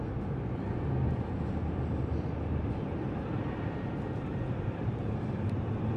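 Steady road and engine noise inside a moving car's cabin: a low drone with tyre rumble on the highway.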